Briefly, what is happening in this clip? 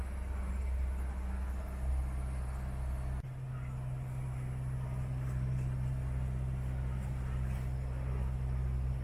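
Motorboat engine running steadily, a low hum.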